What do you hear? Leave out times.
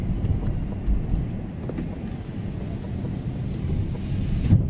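Steady low rumble of a car on the move, engine and tyre noise heard from inside the cabin.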